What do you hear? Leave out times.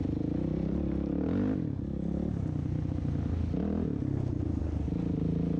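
A Suzuki-built 400 cc single-cylinder four-stroke sport quad (the LT-Z400, also sold as the Kawasaki KFX400) running under load on a rough trail. The engine note rises and falls continually with the throttle.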